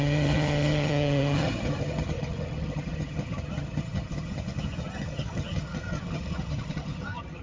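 Portable fire-fighting motor pump engine running at steady high revs, then dropping slightly and cutting off about one and a half seconds in, leaving faint voices.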